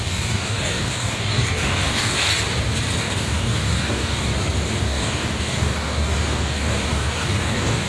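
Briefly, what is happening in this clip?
Freight train rolling past close by.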